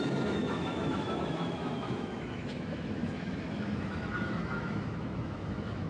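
Train running with a high, steady wheel squeal at two pitches that drift slightly down and fade out about two and a half seconds in, leaving a steady rushing rumble.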